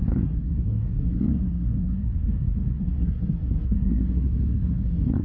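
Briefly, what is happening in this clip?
Harley-Davidson Milwaukee-Eight 114 V-twin engine of a 2021 Road King Special running steadily under way at low speed, heard from the rider's position, with occasional sharp clicks.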